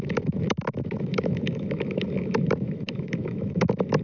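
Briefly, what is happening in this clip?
Strong storm wind buffeting an outdoor camera microphone: a steady rushing rumble with frequent sharp crackles and pops.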